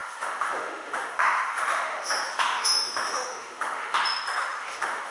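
Table tennis rally: the celluloid ball clicking off the bats and the table in a quick, even back-and-forth, several hits a second.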